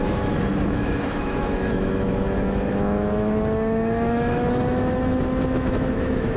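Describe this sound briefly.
Sportbike engine running at highway speed, heard from the rider's own bike, with heavy wind rush on the microphone.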